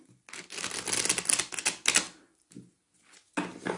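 A deck of oracle cards being shuffled by hand: a quick run of crisp papery clicks lasting about two seconds, then stopping.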